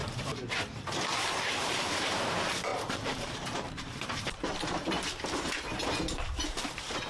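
Irregular metallic clattering and knocking of junk being hauled out, with a portable generator on its steel wheeled frame being dragged and rolled over a concrete floor.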